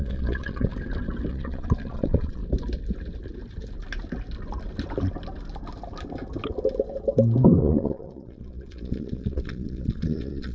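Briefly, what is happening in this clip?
Muffled water sloshing and gurgling, heard through a camera underwater, with scattered small clicks and knocks. The sound swells and fades unevenly.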